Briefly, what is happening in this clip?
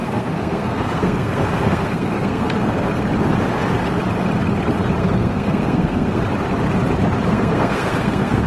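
A boat's motor running steadily under wind buffeting the microphone and choppy water washing around the hull.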